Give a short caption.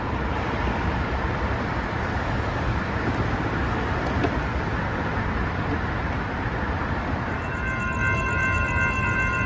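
BNSF office-car special train rolling past.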